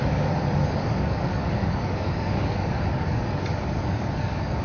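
Steady outdoor background noise: a low rumble with a faint, even high-pitched insect drone over it, and no distinct event.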